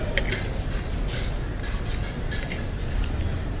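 Metal fork and spoon clinking and scraping against a plate as curry-soaked roti is cut, a few short sharp clicks over a steady low background rumble.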